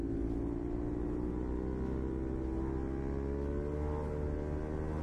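Bajaj Pulsar RS 200 single-cylinder engine running under throttle, heard from the rider's seat, its pitch rising slowly as the bike accelerates, with a brief change in pitch near the end.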